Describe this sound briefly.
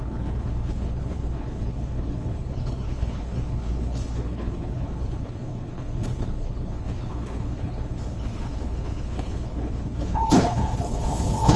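Metro Cammell (MLR) electric train running into the platform and coming to a stop, its ageing DC traction motors giving a deep, bass-heavy rumble.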